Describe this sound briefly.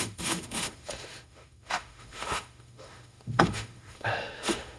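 Hand tools working on metal fittings under a car: irregular clicks, knocks and scrapes of tools against metal parts.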